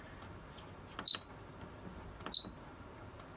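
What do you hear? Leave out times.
Pertronic fire alarm control panel keypad beeping as its buttons are pressed: six short, high beeps, each with a faint click.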